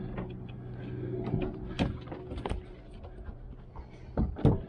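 Sharp knocks and clicks from the van's door and window frame being handled, with a louder cluster of three knocks near the end, over a steady low hum that fades out partway through.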